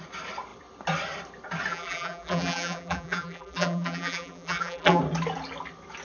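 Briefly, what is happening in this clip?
A long-handled metal spoon stirring milk in a stainless steel pot. It makes many irregular clinks and scrapes against the pot, with the liquid swishing as yogurt starter is stirred in.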